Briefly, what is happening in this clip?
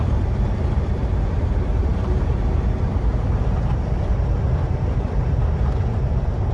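Steady low engine and road noise inside a box truck's cab as it drives along.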